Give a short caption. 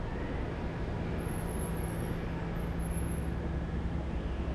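Steady road and traffic noise from a car driving through city streets: a continuous rumble with a low, steady hum.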